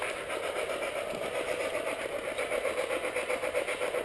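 Spirit box sweeping through radio stations: a steady, rapid choppy static pulsing about six times a second.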